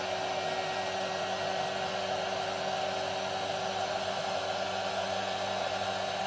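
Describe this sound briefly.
Small craft heat gun (embossing gun) running, a loud steady rush of blown air over a steady motor hum.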